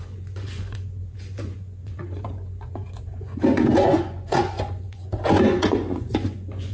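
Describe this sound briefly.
Soft sticky clicks of glossy slime being squeezed in the hands.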